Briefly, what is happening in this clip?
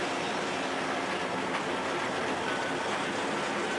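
1930 Moore Speedcrane model 1500 heard from the operator's seat: its Cummins diesel engine runs steadily along with the noise of the crane's open gears and chain drive as the levers are worked.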